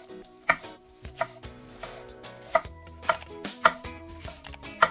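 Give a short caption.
Knife slicing a wedge of green cabbage into thin strips on a wooden cutting board: a string of crisp, irregular knocks as the blade cuts through the leaves onto the wood, a few of them sharper than the rest.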